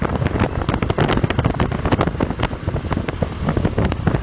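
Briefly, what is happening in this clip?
Wind rushing and buffeting against the microphone of a moving car, over low road and engine noise.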